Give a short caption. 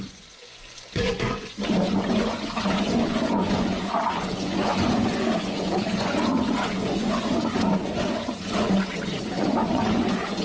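Water from a kitchen tap running into a stainless-steel sink as crabapples are rinsed and stirred by hand, with splashing of water and fruit.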